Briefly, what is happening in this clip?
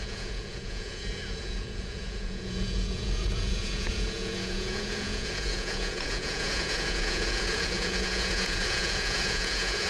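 Onboard a Porsche 911 type 996 at speed: a hiss of wind and road noise over the low running of its flat-six engine.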